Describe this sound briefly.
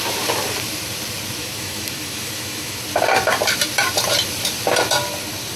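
Halibut and vegetables sizzling in a sauté pan on a gas range, a steady hiss, with metal utensils clinking against the pans.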